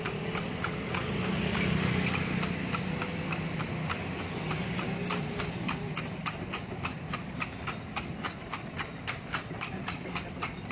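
Hooves of a tartanilla carriage horse clip-clopping on an asphalt street as it pulls the carriage. The beat quickens from about two or three steps a second to about four or five a second around halfway through.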